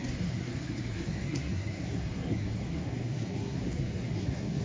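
Steady low hum of a parked Boeing 747's cabin, its air system running, with a few faint clicks.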